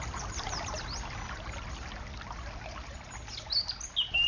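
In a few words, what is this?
brook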